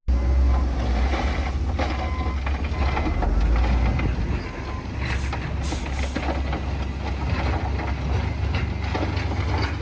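Heavy diesel earthmoving machinery running under load with a deep, steady engine drone and scattered clanks and scrapes of rock, cutting in abruptly about half a second in. Two short bursts of air hiss come near the middle.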